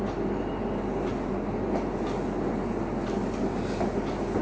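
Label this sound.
room noise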